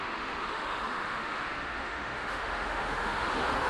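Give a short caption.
Road traffic: a steady hum of cars on a multi-lane road.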